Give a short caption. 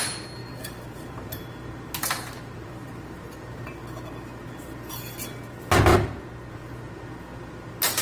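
Metal parts clinking and knocking irregularly as a Jeep Grand Cherokee rear axle shaft and loose bearing pieces are handled on a workbench. About a dozen sharp clinks sound over a steady low hum.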